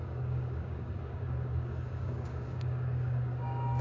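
Mitsubishi traction elevator car travelling upward: a steady low rumble of the cab in motion, with a brief thin tone just before the end.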